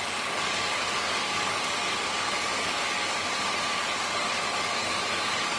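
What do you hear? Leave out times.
Bell 427 helicopter in flight, heard inside the cabin: its twin turboshaft engines and rotor system give a loud, steady rush with a constant high whine running through it.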